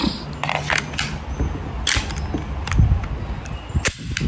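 Glock 17 airsoft pistol being handled and worked, about six sharp plastic-and-metal clicks and clacks, the loudest two near the middle and near the end. The pistol is unloaded and being checked after a new trigger and trigger bar were fitted.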